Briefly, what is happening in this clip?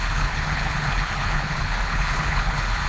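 Yamaha FZ6's inline-four engine running steadily at highway cruising speed, mixed with constant wind rush over the microphone: a low drone under an even hiss, with no change in speed or gear.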